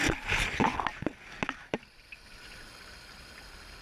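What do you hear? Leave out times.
Washing machine drum tumbling a GoPro with wet laundry, heard from the camera itself: rapid knocks and clatter with water sloshing.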